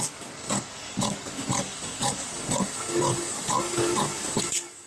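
Large tailor's shears cutting through coat fabric, a crunching snip about twice a second as the blades close and reopen, with a sharp click near the end.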